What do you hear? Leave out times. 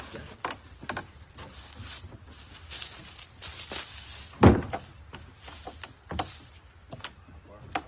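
Scattered knocks and thuds of plywood outhouse wall panels being pushed and shifted into place on a wooden floor deck, with footsteps on the boards.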